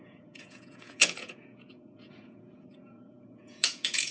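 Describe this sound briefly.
A few sharp clicks and knocks of small hard objects being handled and put down.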